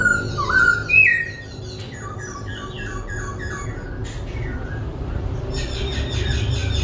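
Caged laughingthrush singing and switching voices. A run of quick rising whistled notes in the first second and a half gives way to faster chattering and trilled phrases, over a low steady hum.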